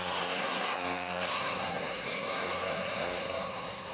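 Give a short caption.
Tandem paramotor's engine and propeller droning in flight, its level swelling and fading as it moves about.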